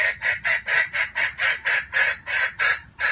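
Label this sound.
junglefowl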